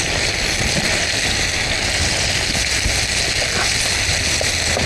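Sausage slices sizzling and frying in a pan over a campfire, a steady hiss with a few small pops.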